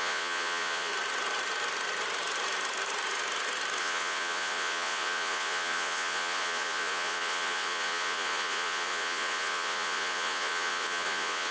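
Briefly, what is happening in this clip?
16 mm film projector running.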